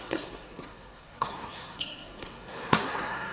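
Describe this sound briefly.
Tennis ball hit by rackets and bouncing on an indoor court during a rally.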